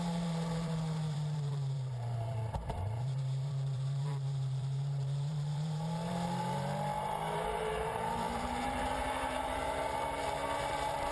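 Honda CBR1000RR Fireblade's inline-four engine heard onboard over wind noise. The engine note falls as the bike slows for a corner, breaks off briefly about two and a half seconds in, holds low through the bend, then rises steadily as the bike accelerates out.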